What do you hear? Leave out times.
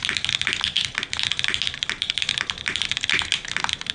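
Fast, continuous typing on a Unikorn R2.2 mechanical keyboard: an aluminium plate in an X-Ring mount, lubed and filmed Cherry MX Black linear switches with 60 g springs, and GMK KA 1953 keycaps.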